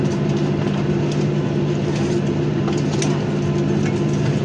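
Steady cabin drone of a Boeing 737-800 taxiing, its CFM56-7B turbofans running at low power with a constant low hum over airflow hiss, and a few brief faint clicks.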